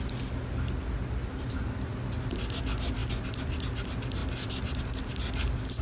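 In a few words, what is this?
pencil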